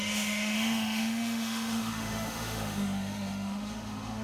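Rallycross car engine running hard at high, fairly steady revs as the car drives along the track.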